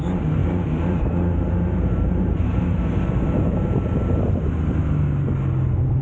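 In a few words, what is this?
car engine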